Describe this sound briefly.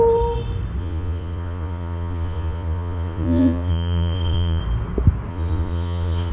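A woman eating a soft glazed doughnut.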